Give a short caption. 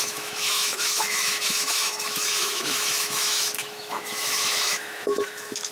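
A hand rubbing and smearing a coating of mud over the outside of an aluminium cooking pot, in repeated rough strokes.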